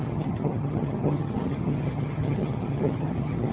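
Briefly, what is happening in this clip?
City bus running on the road.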